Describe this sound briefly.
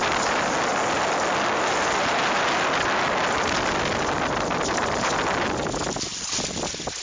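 Wind buffeting the microphone on a sailboat under way, over water rushing along the hull.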